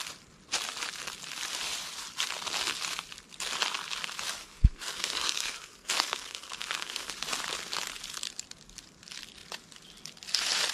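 Footsteps crunching through dry oak leaf litter, about one step a second. One dull low thump comes about four and a half seconds in.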